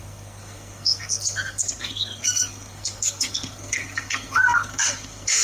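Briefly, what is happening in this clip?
Tui singing: broken phrases of high whistled notes and pitch glides mixed with sharp clicks, with short pauses between phrases.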